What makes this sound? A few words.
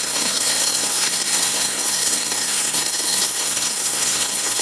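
medal dispenser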